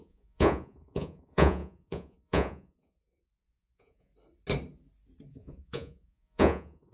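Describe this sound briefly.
Hammer striking a rusty steel strap on a small steel anvil, dozens of sharp metallic blows in quick runs as the bent strap is beaten flat.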